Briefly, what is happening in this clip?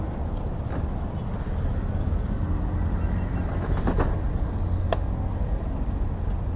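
Motorcycle engine idling, a steady low rumble, with a few sharp clicks.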